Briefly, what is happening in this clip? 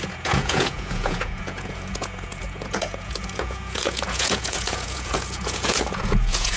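Plastic shrink wrap being torn and crumpled off sealed trading-card boxes: irregular crinkling and crackling with sharper snaps throughout.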